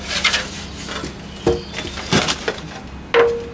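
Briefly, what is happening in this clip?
Model airplane tail surfaces knocking and rubbing against each other and the cardboard box as they are lifted out and the elevator halves are fitted together.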